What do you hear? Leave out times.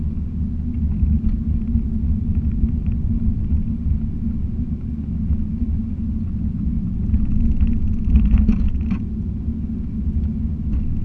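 A car driving, heard from inside the cabin: a steady low engine and road rumble with a constant engine hum.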